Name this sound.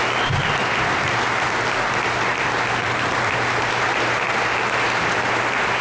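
applause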